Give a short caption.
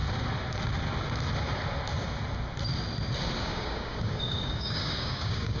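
Basketballs bouncing on a hardwood gym floor, with short high sneaker squeaks and players' voices in the background.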